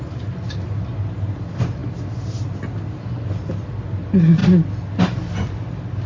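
A short hummed "mm" from a person reacting to a bite of food, a little over four seconds in, over a steady low room hum and a few faint clicks.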